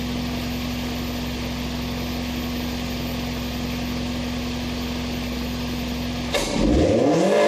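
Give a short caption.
2000 Toyota Previa's 2.4-litre four-cylinder engine idling steadily.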